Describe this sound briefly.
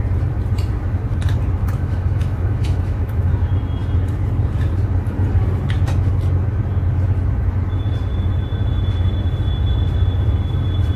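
Someone eating rice and curry by hand from a steel plate: scattered small clicks of fingers and food on the plate and chewing, over a steady low hum.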